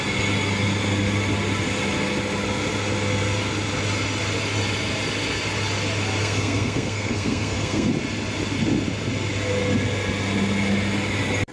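Tracked rice combine harvester's engine running steadily with a deep hum as the machine works through soft, boggy paddy mud. The sound breaks off for an instant a little before the end and then carries on.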